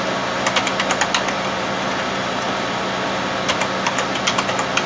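Keys of a computer keyboard being typed in two short bursts of clicks, the second ending in the loudest keystroke, over a steady low hum.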